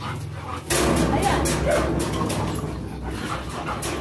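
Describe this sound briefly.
Several excited dogs, golden retrievers among them, barking and whining as they are leashed up for a walk, with a few louder barks scattered through.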